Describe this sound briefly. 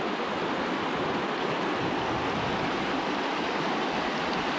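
Steady rush of a shallow, fast-flowing mountain river running over a bed of stones and pebbles.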